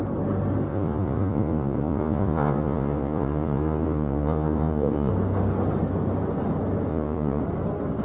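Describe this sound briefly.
ATR 72-600 twin-turboprop airliner flying over on approach to land: a steady drone from its two Pratt & Whitney PW127 engines and propellers, with a low hum under it.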